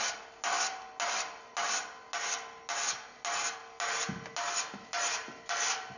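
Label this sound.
file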